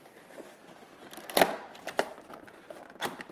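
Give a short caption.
Cardboard box being handled and shifted on foam packaging: four sharp knocks and taps.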